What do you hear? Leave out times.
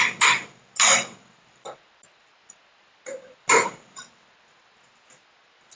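Kitchen things being handled at a counter.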